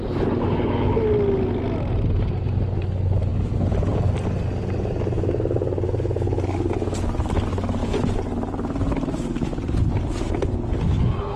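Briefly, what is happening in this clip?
Mountain bike descending a grassy, rocky trail: tyres rolling over rough ground, the bike rattling.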